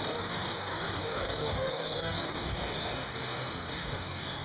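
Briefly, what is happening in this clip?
X525 quadcopter's motors and propellers whining in flight, the pitch sliding up and down as it manoeuvres.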